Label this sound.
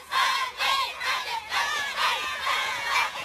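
children chanting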